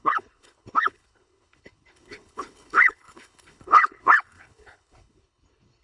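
A dog barking, about seven short sharp barks mostly in quick pairs, stopping about two-thirds of the way through, as it digs into a burrow after a cornered armadillo. Paws scrabble in loose dirt between the barks.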